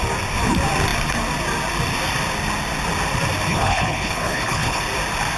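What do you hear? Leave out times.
Steady rush of water running down a water slide's runout, with faint voices in the background.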